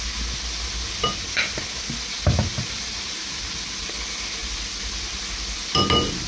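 Chicken frying in hot oil, a steady sizzle, with a few light taps and clicks of a plastic spoon against a ceramic bowl, twice early and again near the end.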